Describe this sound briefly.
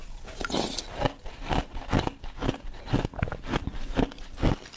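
Crunching of slushy shaved ice being bitten and chewed close to a clip-on microphone.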